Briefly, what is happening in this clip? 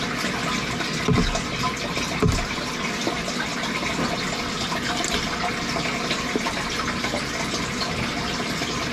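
Steady rushing hiss like running water, with a dozen or so sharp clicks and knocks at irregular intervals. The knocks come from dubia roaches being fed to a giant African bullfrog with metal tongs in a plastic tub.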